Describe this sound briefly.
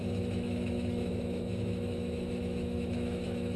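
Electric arc welding on steel: the arc crackling and sizzling steadily over a constant electrical hum from the welding machine.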